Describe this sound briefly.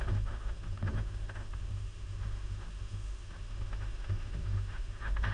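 Steady low rumble of wind and handling noise on a handheld camera's microphone, with scattered knocks and clicks as the camera is carried around.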